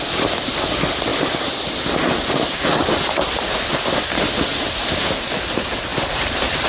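Footsteps in snow, an irregular run of soft steps, with one sharper knock about three seconds in.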